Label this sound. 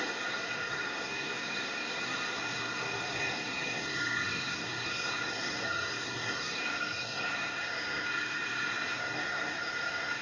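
CNC mill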